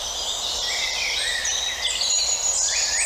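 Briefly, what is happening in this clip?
Several songbirds singing and calling at once in woodland, with overlapping chirps, short downward notes and trills.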